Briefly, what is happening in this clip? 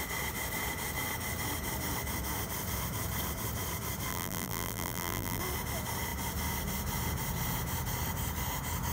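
Cotswold Heritage Perseus model steam engine running steadily, its exhaust beating in a quick, even rhythm over a constant hiss.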